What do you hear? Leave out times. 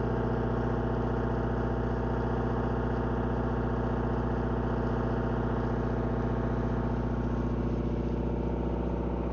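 A boat's engine running steadily at constant speed, a deep even drone.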